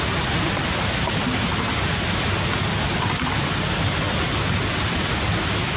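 Steady outdoor background hiss with a faint high steady tone, a few faint ticks and one sharp click about three and a half seconds in.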